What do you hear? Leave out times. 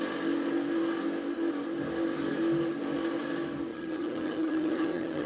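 Metal lathe running with a steady whine while its cutting tool works a spinning metal part.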